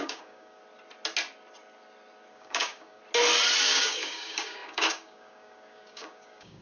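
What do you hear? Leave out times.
Electric miter saw crosscutting a board.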